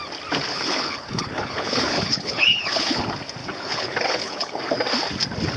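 Water splashing and rushing against the hull of a small boat under way, with wind on the microphone and a steady high-pitched hiss throughout. A brief high chirp rises and falls about two and a half seconds in.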